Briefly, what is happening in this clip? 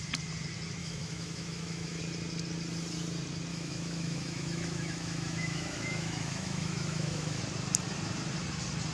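A steady low engine hum, like a motor vehicle running nearby, with a few faint ticks.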